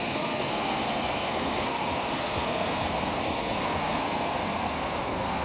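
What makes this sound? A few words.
ocean waves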